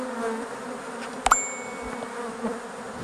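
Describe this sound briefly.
A dense swarm of honey bees buzzing steadily around an open Langstroth hive box. A few short knocks and bumps cut through it, about five in all.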